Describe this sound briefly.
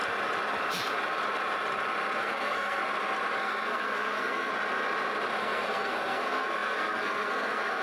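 Lodge & Shipley metal lathe running steadily between thread-cutting passes, its drive and gears giving a steady hum with several held tones.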